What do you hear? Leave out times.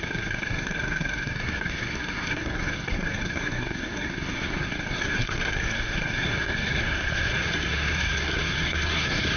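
Dirt bike engine running while riding.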